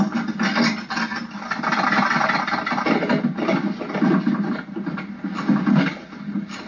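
A rotary telephone being dialled, its dial clicking and whirring as it is turned and let run back.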